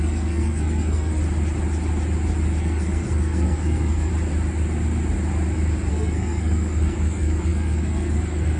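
Steady low hum and rumble of background noise, unchanging in level, with a faint hiss above it.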